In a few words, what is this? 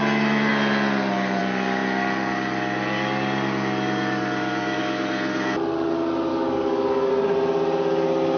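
engine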